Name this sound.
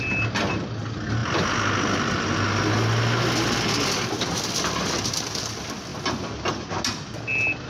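reversing alarm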